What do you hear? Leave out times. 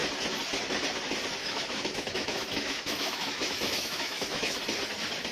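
Freight train of open-top steel box wagons passing close at speed: a steady loud rumble of the wagons with the clatter of their wheels over the rails.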